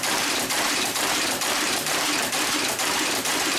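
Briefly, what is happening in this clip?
Monotype type-casting machine running: an even, rapid mechanical clatter of repeated metallic clicks as it casts type from molten antimony-tin type metal.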